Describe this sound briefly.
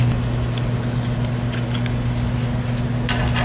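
Light metal clicks and scrapes as the threaded cap of a pump's seat ring holder is unscrewed and the metal parts are handled.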